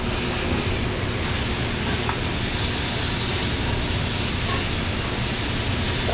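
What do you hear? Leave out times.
Steady rushing hiss of a commercial gas range's burners under sauté pans, with spinach sizzling in hot oil.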